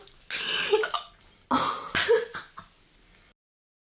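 Three short, breathy vocal outbursts from a person, without words; the sound then cuts off suddenly about three and a half seconds in.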